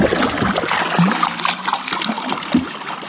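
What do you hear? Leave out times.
A hooked sucker thrashing at the water's surface beside a small boat's hull as it is brought to hand: a run of irregular splashes.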